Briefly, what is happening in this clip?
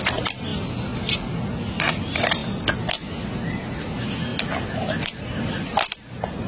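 Sharp metallic clicks, a dozen or so at irregular intervals, as cartridges are dropped one at a time into the chambers of a stainless revolver's swung-out cylinder and the gun is handled.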